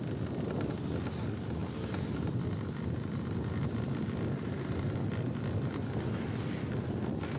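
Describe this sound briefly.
Steady rumble of motorbike and car engines and road noise, running without a break.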